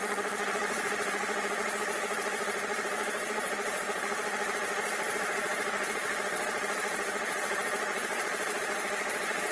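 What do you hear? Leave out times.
Kubota ER470 combine harvester's diesel engine running at a steady speed while it unloads grain through its auger into a truck.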